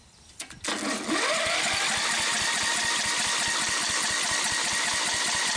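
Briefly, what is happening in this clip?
Briggs & Stratton riding-mower engine cranked by its starter, catching after a moment and revving up.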